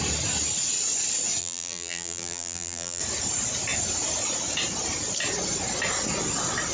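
Steady high-pitched hiss of outdoor background, with a few short high chirps scattered through the second half.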